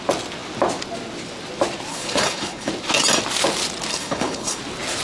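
Light kitchen clatter of dishes and utensils: scattered, irregular clicks and clinks, with a short rustling hiss a little past halfway.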